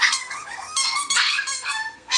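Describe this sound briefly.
A litter of Olde English Bulldogge puppies yipping and barking over and over in quick, high-pitched calls while they play.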